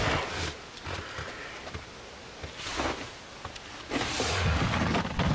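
Handling and rustling noise as the camera is moved about inside a parked car, quiet in the middle. Near the end a sharp click comes as a hand pulls the inner door handle of the Audi A4, releasing the door latch.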